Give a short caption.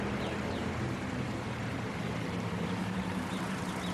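City street traffic: vehicle engines running steadily.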